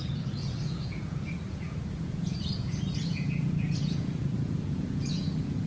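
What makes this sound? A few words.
bird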